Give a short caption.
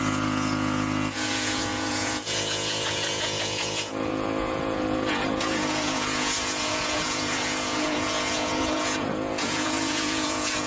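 Pressure washer running steadily, its motor and pump droning under the hiss of the water jet. The tone and level jump abruptly a few times.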